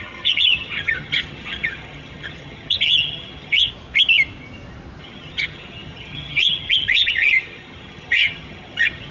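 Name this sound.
bulbul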